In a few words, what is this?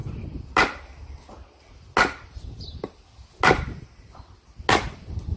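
mallet on axe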